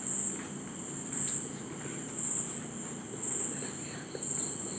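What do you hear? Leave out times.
Insects chirping in a steady, high-pitched, pulsing trill throughout.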